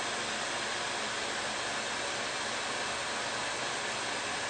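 Electric heat gun blowing steadily, shrinking heat-shrink tubing over a spliced wire connection.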